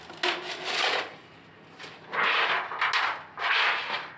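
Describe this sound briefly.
Hand work on the sheet-metal shell of a motorcycle exhaust muffler: a couple of sharp metallic clicks.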